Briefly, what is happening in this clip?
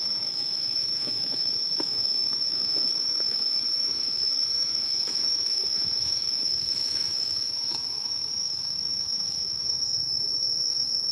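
A steady, high-pitched insect chorus, one unbroken shrill note.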